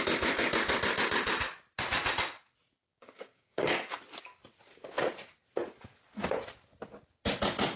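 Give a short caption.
Hand chisel working loose strips of wood flooring in short bursts of rapid scraping strokes, with pauses between them.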